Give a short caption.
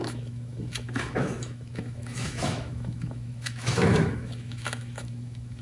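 A cat purring steadily as a kitten nurses against it.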